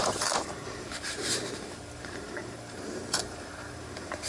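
Handling noise from a small plastic tablet and its USB cable in the hands: a quick cluster of light clicks and taps about half a second in, then a single sharp tick a little past three seconds and a couple of fainter ones near the end.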